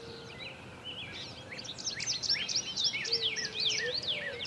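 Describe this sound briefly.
Wild birdsong.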